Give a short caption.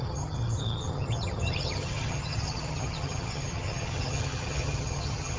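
Outdoor ambience of small birds chirping over a steady low rumble.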